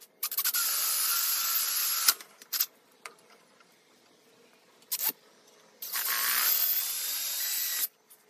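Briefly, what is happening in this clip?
Cordless drill boring mounting holes through a forged steel bar.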